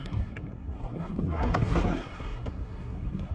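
Wind buffeting the microphone over water lapping and splashing against a plastic kayak hull on a choppy sea, with a few small knocks.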